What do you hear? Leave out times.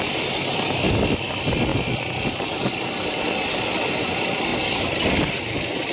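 Yamaha FZ V3 motorcycle's single-cylinder engine running while the bike is ridden along a dirt track, the sound surging and dipping irregularly.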